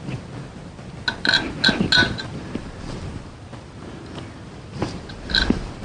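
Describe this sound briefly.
Small square file cutting a V-notch timing mark for top dead centre into the rim of a Ford flathead V8's crankshaft pulley. A few short strokes come first.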